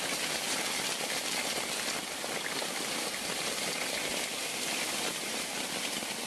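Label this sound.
rain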